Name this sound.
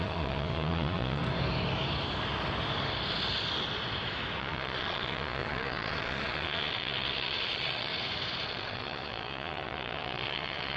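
jet engine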